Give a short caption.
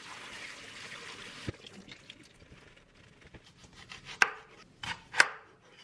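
Kitchen sounds: scattered clicks and knocks.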